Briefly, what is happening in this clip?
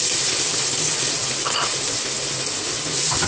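Chopped red onions frying in hot vanaspati ghee in a non-stick pot: a steady sizzle from onions freshly added to the hot fat.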